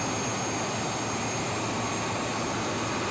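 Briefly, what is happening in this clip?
Loud, steady din of diesel machinery running in a tug boat's engine room, an even dense noise with a low hum and a high whine held throughout.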